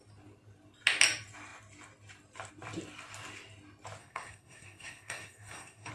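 A spoon scraping and clinking against a stainless steel bowl as a thick spice stuffing is stirred, in short irregular strokes, with one sharper clink about a second in.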